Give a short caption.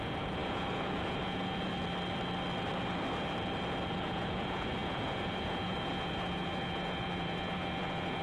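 R/C Super Cub model plane's motor and propeller running steadily in flight, close to an on-board camera, under a constant rush of air over the microphone.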